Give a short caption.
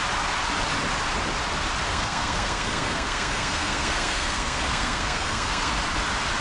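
Water rushing and a rider sliding down an enclosed fibreglass tube water slide, with a low rumble.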